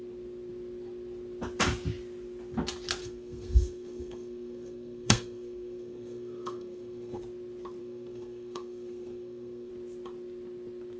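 Cards and plastic card holders being handled: a few soft taps and rustles about one to three seconds in, a low thump, then one sharp click about five seconds in. A steady electrical hum runs underneath.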